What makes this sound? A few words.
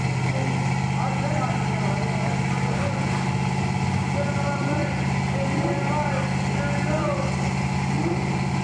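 race car engine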